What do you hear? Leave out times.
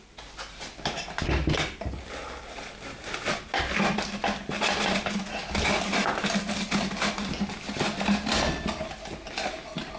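An irregular string of metal clinks, knocks and scrapes as the rusty steel housing and cover of an old Gamma II vacuum cleaner are handled and opened.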